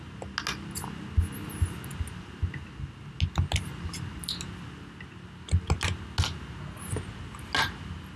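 Irregular keystrokes and clicks on a computer keyboard and mouse, with a few louder key presses in the second half.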